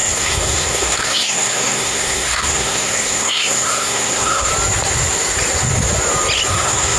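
Outdoor nature ambience: insects calling in one steady high-pitched tone, with a few short bird chirps and faint wavering whistles now and then.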